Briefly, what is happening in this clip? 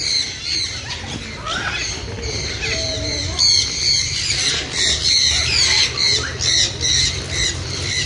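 A flock of parrots squawking and chattering: many short, shrill, overlapping calls that go on without a break.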